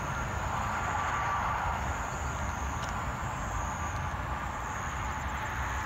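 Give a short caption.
Outdoor riverside ambience: insects droning steadily at a high pitch, with faint bird chirps over a low rumble.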